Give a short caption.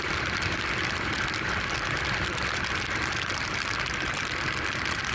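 150 cc Yamaha motorcycle engine running steadily at cruising revs, with wind and tyre noise on a wet road.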